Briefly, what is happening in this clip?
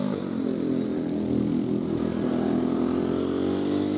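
5 hp Briggs & Stratton Raptor single-cylinder kart engine revving up and easing off again and again as the kart laps a small dirt oval.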